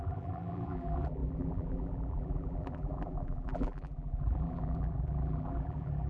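Honda Grom's 125 cc single-cylinder engine accelerating on the road, its pitch rising for about two seconds, dropping at a shift, then climbing again in the second half, over steady road and wind noise. A sharp click about three and a half seconds in.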